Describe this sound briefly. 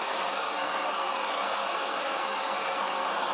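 Radio receiver tuned to 27.340 MHz in the CB band, giving a loud, steady rush of static and interference with a constant whistle-like tone running through it. The uploader asks whether the interference is China Radio International.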